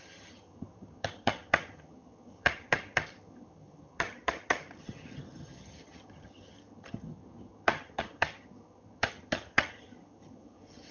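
Fingers tapping and handling a long cardboard box: sharp taps in quick runs of three or four, about five runs, with brief rubbing of hands on the cardboard in between.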